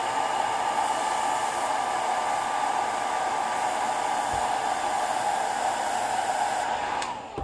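Handheld hair dryer blowing steadily with an even motor hum, drying fresh airbrush paint on a T-shirt. It cuts off near the end, followed by a few light knocks.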